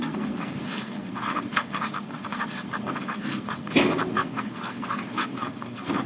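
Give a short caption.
Felt-tip marker faintly scratching across paper in many short strokes as words are written out.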